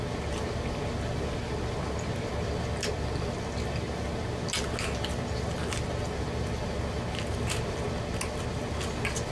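Close-miked eating of a piece of pepperoni pizza: wet chewing and mouth clicks, with a sharp bite sound about four and a half seconds in. A steady low hum runs underneath.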